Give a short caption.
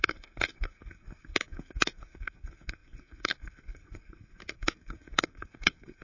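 Rapid, irregular clicking and rattling of a harness-mounted action camera and its strap as an Alaskan Malamute walks.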